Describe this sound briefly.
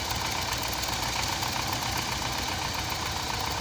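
Diesel tractor engines of a Belarus and a Fiat 640 running with a knocking clatter.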